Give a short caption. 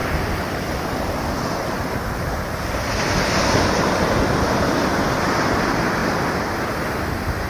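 Small waves breaking and washing up a sandy beach.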